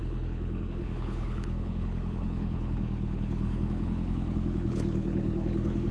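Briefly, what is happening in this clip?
Lancia Delta's engine idling steadily, with a few sharp clicks from the car being handled.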